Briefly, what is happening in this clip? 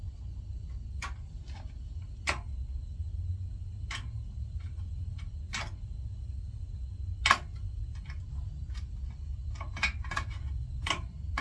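Hand tools clicking and tapping on a rusted Delta Rockwell bandsaw while working at a stuck screw. Irregular sharp clicks run throughout.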